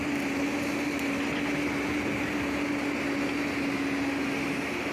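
A steady mechanical hum holding one constant tone over an even hiss.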